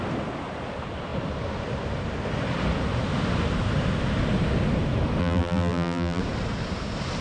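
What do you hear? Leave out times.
Pacific Ocean surf breaking and washing up a sandy beach, rising and falling in swells.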